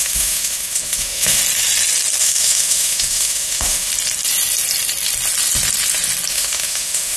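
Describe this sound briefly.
Baby potatoes sizzling in olive oil in a stainless steel frying pan, the hiss swelling and fading.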